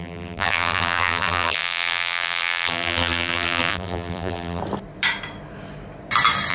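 Parboiled rice and its hot cooking water poured out of a pot into a large aluminium vessel. The water gushes and splashes, starting softly, growing loud about one and a half seconds in and stopping abruptly about three and a half seconds in. Shorter clinks and clatters follow.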